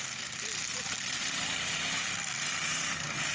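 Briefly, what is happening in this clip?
Several demolition-derby cars' engines revving up and down amid a constant loud din, with occasional thuds of cars ramming each other.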